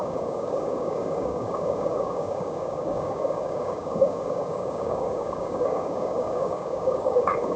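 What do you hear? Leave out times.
Underwater sound of an underwater hockey game, muffled through a camera's waterproof housing: a dull, steady wash of water noise from swimmers and fins, with scattered knocks and thumps.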